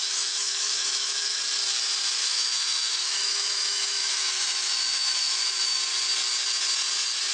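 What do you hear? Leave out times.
Angle grinder with a sanding pad running with a steady whine while sanding a wooden wand on the lathe.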